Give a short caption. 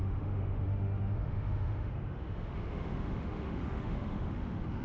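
Motor scooter engine running steadily as it is ridden along a road.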